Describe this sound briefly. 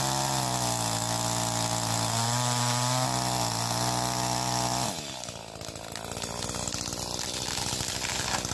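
A chainsaw running hard as it cuts a tree trunk, its pitch rising and falling with the load.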